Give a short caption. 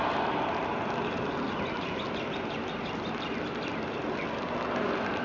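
Bombardier Dash 8 Q400's turboprop engines running at takeoff power as the airliner rolls and lifts off.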